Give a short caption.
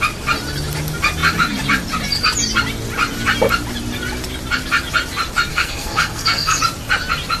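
Hair-cutting scissors snipping through hair in quick runs of sharp little clicks.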